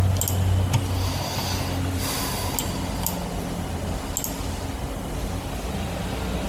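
Computer mouse buttons clicking: about four sharp single clicks at uneven intervals. A faint low hum runs under the first half.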